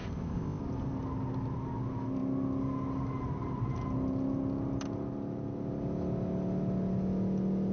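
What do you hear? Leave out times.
Stock VW Golf 7 GTD's 2.0-litre four-cylinder turbodiesel, heard from inside the cabin with tyre and road noise, accelerating hard.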